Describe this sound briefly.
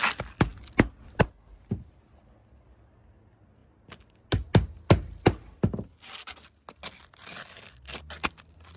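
Roofing nails being hammered by hand into asphalt ridge cap shingles: three runs of quick, sharp hammer blows, with the gritty rustle and scrape of shingles being laid on the ridge between them.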